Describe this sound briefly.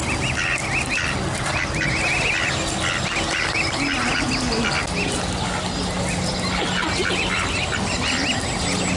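Mute swan cygnets peeping: a steady stream of short, high calls.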